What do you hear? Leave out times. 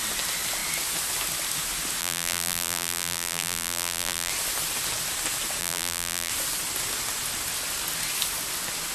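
Steady hiss of rain, with faint scattered ticks of drops.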